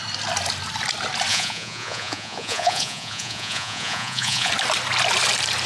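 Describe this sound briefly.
Seawater trickling and splashing in small bursts as hands rinse and squeeze peanut worms in shallow water.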